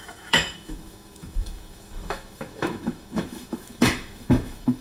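Ceramic plate set down on a stone countertop, giving a short ringing clink about half a second in, followed by several light knocks and clicks from handling. The sharpest knock comes about four seconds in.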